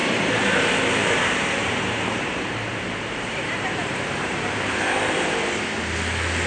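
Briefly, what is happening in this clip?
Outdoor ambience.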